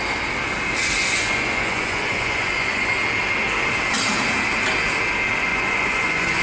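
Automatic steel-bar cutting and chamfering machine running with a steady high whine, while its chain feeder moves steel bars along. Metal clatters twice as bars shift, once about a second in and again near four and a half seconds in.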